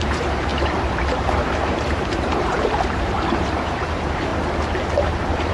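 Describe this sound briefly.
Small waves lapping and trickling on a sand and pebble shore, a steady wash with scattered small ticks, over a steady low rumble.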